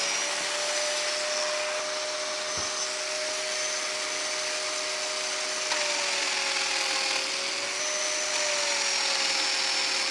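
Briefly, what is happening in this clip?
Festool Domino joiner's motor starting and running, its pitch dipping briefly several times as the cutter plunges into the wood.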